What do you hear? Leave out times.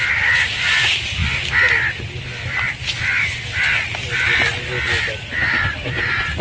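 A flock of birds calling.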